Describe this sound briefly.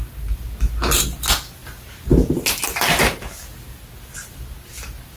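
Double-sided tape runner being drawn along the edges of cardstock in several short, faint strokes, the dispenser scraping over the paper.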